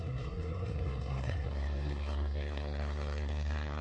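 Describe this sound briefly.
Light piston-engine propeller aircraft flying low past with a steady engine drone.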